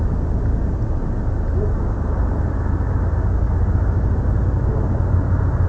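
Steady low rumbling background noise picked up by an outdoor nest-cam microphone, with no distinct events.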